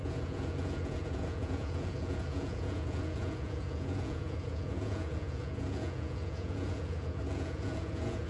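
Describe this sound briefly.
Two-stroke Polaris snowmobile engine idling steadily.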